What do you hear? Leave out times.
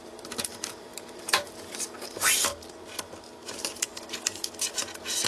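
Irregular plastic clicks and snaps from a laptop display bezel being pried and worked loose from its back cover.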